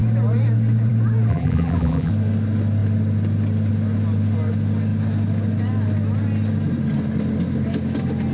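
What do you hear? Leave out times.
A ride-on miniature park train running steadily, its low engine hum stepping in pitch a few times. Voices can be heard in the background.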